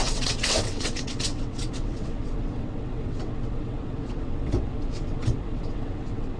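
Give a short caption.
Hands tearing open a foil trading-card pack.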